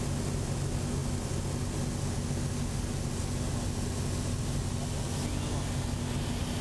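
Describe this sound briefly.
Evektor EV97 Eurostar microlight's Rotax 912 engine and propeller running steadily in cruise, heard inside the cockpit as a loud, even drone.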